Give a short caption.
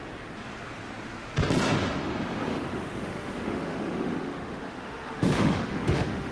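Aerial firework shells bursting: six loud booms.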